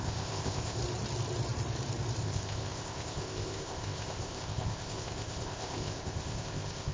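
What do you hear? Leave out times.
Electrolux Top8 top-load washing machine in its spin cycle, the motor and basket spinning with a steady low hum.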